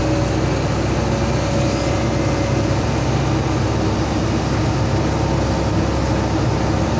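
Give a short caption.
Hitachi hydraulic excavator's diesel engine running steadily as its boom and arm move.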